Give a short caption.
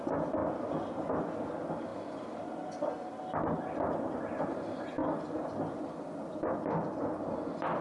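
Aerial fireworks shells bursting overhead: a string of sharp booms at irregular intervals, some in quick pairs, over a steady rumble.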